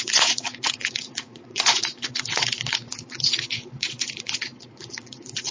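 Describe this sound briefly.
Foil wrapper of a trading card pack crinkling and crackling as it is torn open by hand.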